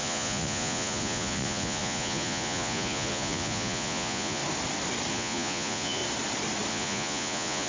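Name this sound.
weir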